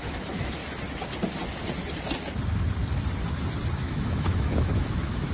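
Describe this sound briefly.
Heavy rain pouring down: a steady hiss dotted with sharp drop splashes.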